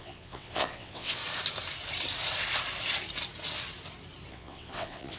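Hands rummaging through ice and blue crab pieces in a stainless steel bowl: ice and shells rattling and scraping, with a few sharper clicks.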